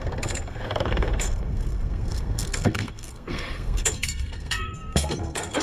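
Galvanized anchor chain clinking and rattling as it is hauled in by hand over the boat's bow rail and stowed at the bow, with a ringing metal clank about four and a half seconds in. A steady low rumble of wind on the microphone lies underneath.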